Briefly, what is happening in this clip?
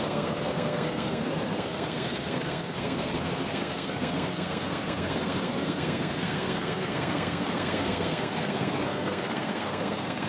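Marine One, a Sikorsky VH-3 Sea King helicopter, running up on the ground with its rotor turning. Its twin turbine engines give a steady whine.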